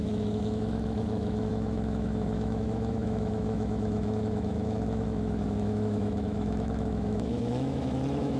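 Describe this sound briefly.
Porsche 911 (997) GT3 rally car's flat-six engine running at a loud, lumpy idle.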